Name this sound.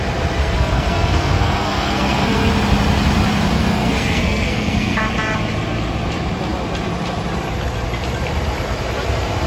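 tow truck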